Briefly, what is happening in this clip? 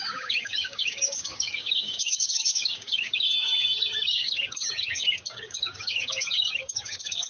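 A flock of budgerigars chirping and chattering without a break, many high calls overlapping.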